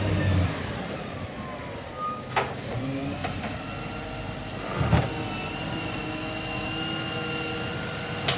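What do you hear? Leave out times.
Side-loading garbage truck's engine running while its hydraulic lift arm whines as it grabs, raises and empties wheelie bins. Several sharp clunks of bins striking metal.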